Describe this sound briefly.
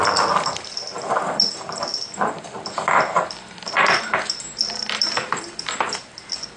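Norwich terrier puppy nosing and pawing at a wooden treat puzzle: snuffling sniffs and wooden pieces scraping, in irregular bursts.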